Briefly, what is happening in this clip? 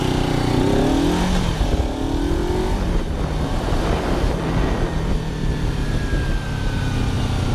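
Kawasaki ZZR250 motorcycle with a Ninja 250R parallel-twin engine under way, the engine note rising and falling again and again as it revs up and shifts, over steady wind and road noise.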